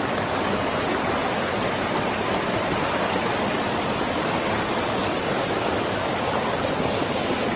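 River water rushing steadily, an even wash of noise that holds level throughout.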